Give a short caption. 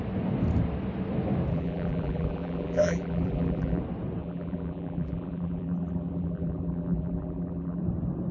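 Steady road and engine noise heard inside a moving car's cabin as it climbs out of a highway tunnel.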